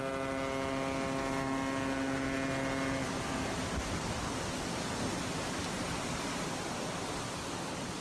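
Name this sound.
ship horn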